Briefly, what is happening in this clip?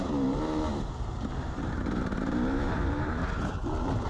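Dirt bike engine being ridden, its note rising and falling again and again as the throttle is opened and eased off.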